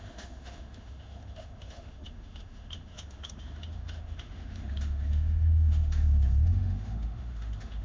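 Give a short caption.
Bassett-Lowke Enterprise live-steam model locomotive running on its track.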